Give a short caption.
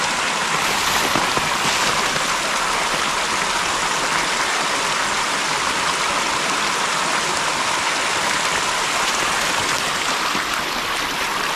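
Small woodland creek running steadily over stones and a low rocky step, a constant even splashing trickle.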